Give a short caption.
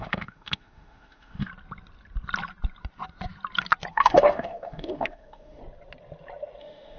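Sea water sloshing and gurgling around a camera in a waterproof housing as it bobs in and out of the surf, with many irregular sharp knocks and splashes. A faint steady hum lies underneath.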